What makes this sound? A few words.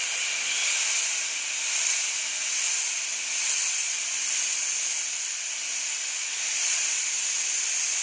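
drill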